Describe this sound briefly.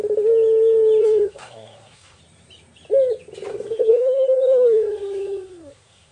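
Male puter pelung, a long-voiced strain of Barbary dove, cooing as it bows and nods its head.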